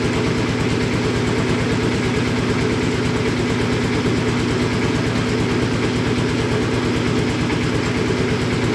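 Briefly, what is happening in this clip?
A small river tour boat's engine running steadily while the boat cruises along, a constant low engine note with an even fast pulse and no change in level.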